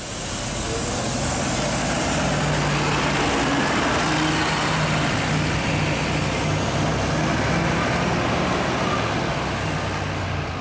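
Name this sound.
bus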